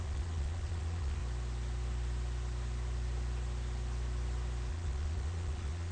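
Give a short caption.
Steady low mechanical hum, even in level throughout.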